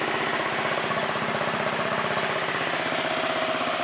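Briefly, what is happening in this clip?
Small single garden-tractor engine of a homemade mini Oliver tractor (converted Wheel Horse) idling steadily.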